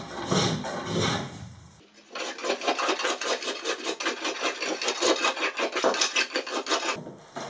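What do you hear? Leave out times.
Hand plane and spokeshave shaving a wooden canoe paddle, sped up threefold, so the scraping strokes come in quick succession. The sound breaks off abruptly several times and starts again with a different tone.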